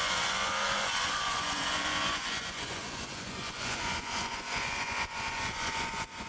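Yamaha Super Ténéré 1200's parallel-twin engine pulling hard under acceleration. Its pitch climbs, then drops at gear changes about one and two and a half seconds in, and it settles into a steady run. Wind rushes over the onboard microphone.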